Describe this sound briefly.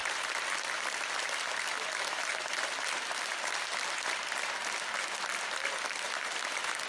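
Large audience applauding steadily, with many hands clapping together.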